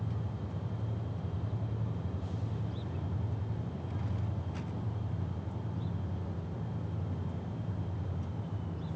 Recorded in the parking lot of the Forgotten Star Brewery adjacent to the railroad tracks leading to the Northtown yard in Fridley, MN
Minnesota, United States